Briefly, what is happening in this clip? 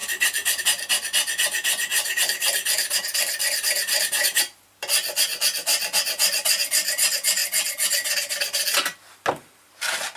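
Hand sanding of a pillar drill's painted metal belt cowling with abrasive paper: fast back-and-forth rubbing strokes.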